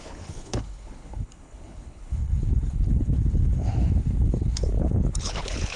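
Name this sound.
fishing reel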